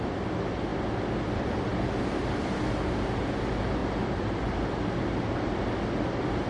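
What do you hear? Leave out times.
Wind buffeting the microphone aboard a cargo ship at sea, over a steady low hum from the ship's machinery.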